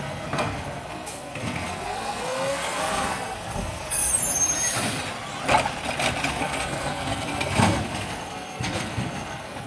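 Peterbilt 520 garbage truck running as it drives up the street, its engine note rising as it pulls away about a third of the way in. A loud air brake hiss comes near the middle, followed by two shorter sharp hisses about five and a half and seven and a half seconds in.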